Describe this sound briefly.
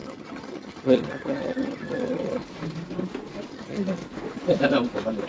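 Plastic mahjong tiles clicking as they are drawn from the wall and set down on a felt table.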